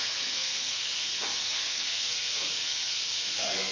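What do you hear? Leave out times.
Food sizzling steadily in hot oil in a wok on a gas stove.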